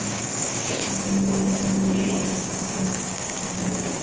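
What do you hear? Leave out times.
Steaks and sausages sizzling over a charcoal grill, a steady hiss with scattered faint pops as fat renders and drips onto the coals.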